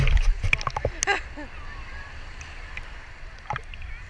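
Shallow ocean surf washing around a camera at the waterline, with water sloshing and buffeting against the housing. It is loudest in the first second, then settles into a steady wash of small waves.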